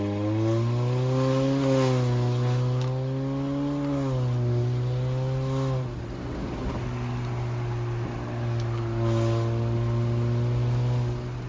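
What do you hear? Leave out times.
Honda Accord 1.5-litre turbocharged four-cylinder, heard from inside the cabin through a loud aftermarket exhaust with PRL downpipe and front pipe and the resonator and muffler deleted.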